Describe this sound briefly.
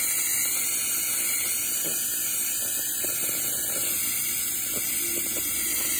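Laser cleaner ablating the surface of a cast iron skillet: a steady, high-pitched hiss, with a low machine hum underneath.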